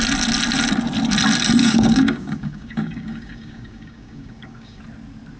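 Tap water rushing and splashing directly over a GoPro camera as it is washed under a kitchen faucet, heard very close up. The water cuts off about two seconds in, leaving a few faint drips.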